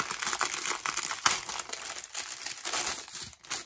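Thin clear plastic packaging bag crinkling as hands handle it and pull a kit out of it, a dense crackle that dies down about three and a half seconds in.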